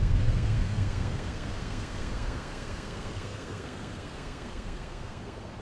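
Wind blowing through bushes as a steady hiss, with low gusts buffeting the microphone for about the first second.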